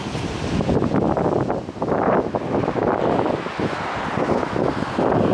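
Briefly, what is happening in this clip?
Wind blowing across the microphone over a steady rush of ocean surf.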